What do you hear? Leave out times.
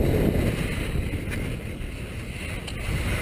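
Wind buffeting the microphone and touring skis hissing over snow on a downhill run, the rush swelling and dropping in irregular surges.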